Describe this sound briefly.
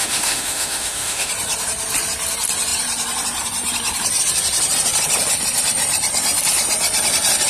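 MN99S RC crawler driving through a shallow muddy stream: a rasping whir from its electric motor and gears, with water splashing around the wheels.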